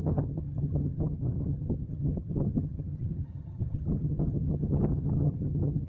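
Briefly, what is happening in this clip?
Wind buffeting the microphone in uneven gusts, over sea water lapping below.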